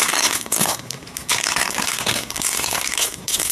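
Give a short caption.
Foil trading-card booster pack torn open and crinkled by hand.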